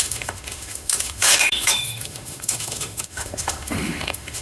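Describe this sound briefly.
People eating roasted chicken by hand: many scattered small clicks and light metallic jingling, with a few brief mumbles.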